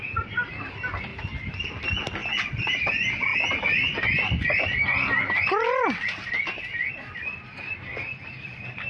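A flock of chickens feeding on grain: many small pecking taps, a rapid run of short high chirps, and one loud squawk sliding down in pitch about six seconds in.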